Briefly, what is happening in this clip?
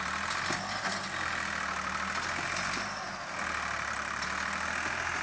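Massey Ferguson 260 Turbo tractor's diesel engine working under load as it tries to pull a soil-laden trolley out of loose sand. The rear wheels are dug in. The steady engine note eases briefly a few times.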